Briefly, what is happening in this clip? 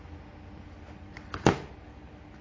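Sharp clacks of a plastic baby fork against a plastic bowl as it is picked up.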